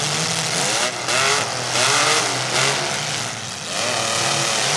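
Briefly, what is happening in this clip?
Several compact demolition-derby cars' engines revving up and down at once, pitches rising and falling as they push and ram.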